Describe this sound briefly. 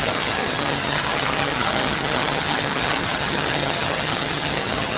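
A car engine idling steadily, over a background murmur of voices.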